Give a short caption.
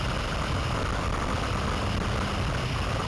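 Six-cylinder dirt-track race car's engine heard from inside the car, running hard: its pitch climbs steadily down each straight.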